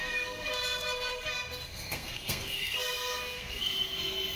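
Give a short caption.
Vehicle horns honking in street traffic.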